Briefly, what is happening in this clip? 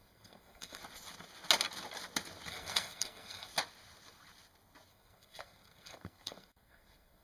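Scuffling and footsteps on packed snow, a run of soft crunches.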